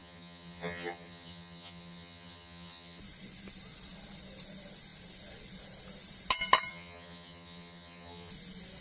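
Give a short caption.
A few light clicks of a knife as fresh coriander is cut over a metal plate.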